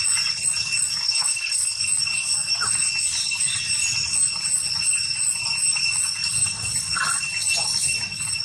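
Steady, high-pitched insect drone, one unbroken whine with higher overtones. Two short, faint squeaky chirps come through it, about two and a half seconds in and again about six and a half seconds in.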